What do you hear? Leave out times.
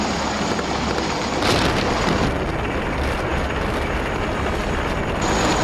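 Military transport helicopter, a Romanian IAR 330 Puma, flying low and close: loud, steady rotor and turbine noise.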